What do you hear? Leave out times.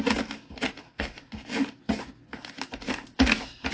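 Toothbrush scrubbing the wet plastic top and ridged buttons of a GE clock radio in quick back-and-forth strokes, with short pauses between runs.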